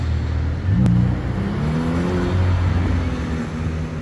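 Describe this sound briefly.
Two sports cars accelerating.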